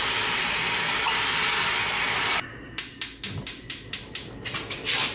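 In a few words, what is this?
faucet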